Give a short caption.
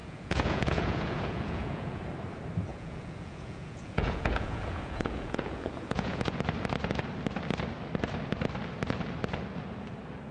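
Aerial fireworks display.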